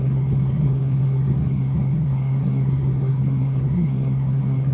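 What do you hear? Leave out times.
Car engine idling with a steady, unchanging low drone.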